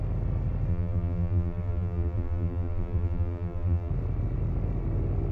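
Generator running with a steady low moan, a deep even hum over a rumbling haze. A faint higher tone joins near the end.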